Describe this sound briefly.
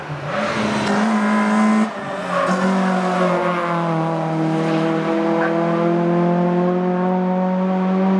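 Competition car engine revving hard through a slalom course.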